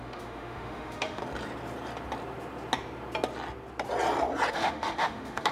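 Instant mashed potatoes being stirred into hot milk and butter in a pot: a utensil rubbing through the thickening mash with frequent clicks and knocks against the pot, busiest about three and a half to four and a half seconds in.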